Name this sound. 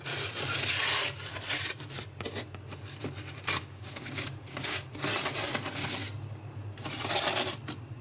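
frost scraping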